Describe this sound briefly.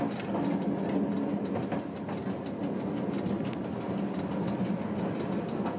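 ČD class 731 diesel locomotive running along the line, its engine drone and the rumble of its wheels on the rails heard from atop its hood, with many scattered sharp clicks.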